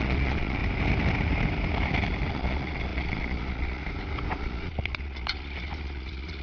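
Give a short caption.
Off-road race truck's engine running.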